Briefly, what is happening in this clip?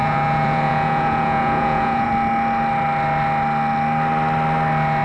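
Electric motor and propeller of a HobbyZone Super Cub RC airplane running in flight, heard through a camera mounted under the wing. A steady high whine runs under a lower drone that shifts up and down in pitch several times as the throttle changes, over a rushing hiss.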